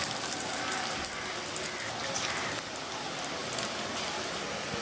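Potato sticks deep-frying in hot oil in a wok on a low flame: a steady bubbling sizzle with frequent sharp crackles.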